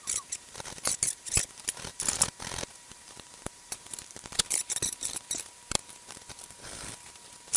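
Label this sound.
sanding stick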